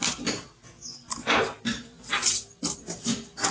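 Light clicks and taps of a plastic feeding bottle and its caps being handled, about half a dozen, spaced irregularly.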